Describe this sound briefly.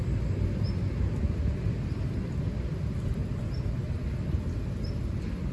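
Outdoor ambience of a wet, rainy street heard while walking.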